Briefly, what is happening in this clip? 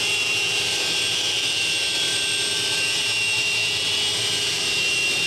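Mini RC helicopter's small electric motors and coaxial rotors whining steadily in flight.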